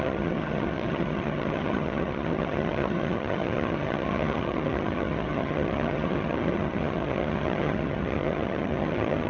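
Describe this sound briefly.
Waterfall rushing: a loud, steady roar of falling water.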